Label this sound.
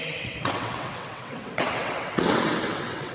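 badminton racket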